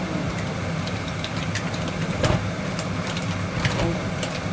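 Mussel shells clattering against each other and the sides of a stainless steel pot as they are stirred with a wooden spoon: scattered irregular clicks. A steady low mechanical hum runs underneath.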